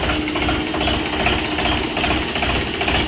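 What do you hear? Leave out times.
Sonalika DI 740 III tractor's three-cylinder diesel engine idling with a steady knocking beat.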